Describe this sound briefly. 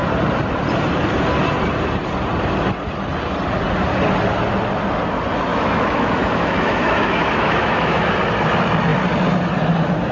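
Boeing 777-300ER's twin GE90 turbofan engines running loud and steady as the airliner moves down the runway for takeoff, a dense rushing jet noise with some held tones underneath.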